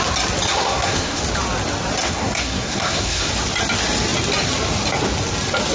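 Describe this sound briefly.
Taiwanese-style oyster omelette sizzling on a large flat-top griddle, with metal spatulas scraping and clicking against the griddle surface many times as it is worked and turned.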